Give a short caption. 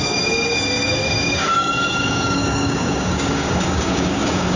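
Siemens Type 5 light rail train's electric traction drive whining as it pulls away.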